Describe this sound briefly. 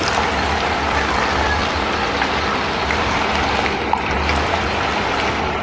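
Batter-coated chicken pieces deep-frying in hot oil: a steady sizzle with scattered sharp pops and crackles.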